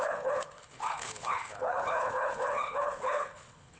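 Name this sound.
dog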